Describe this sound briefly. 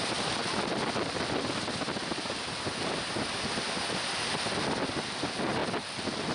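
Sea waves breaking and washing over shoreline rocks, a continuous rush of surf that swells and eases, with wind buffeting the microphone.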